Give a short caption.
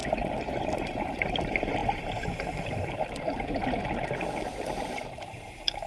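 Underwater bubbling and gurgling from a scuba diver's exhaled bubbles and regulator, heard through the camera housing.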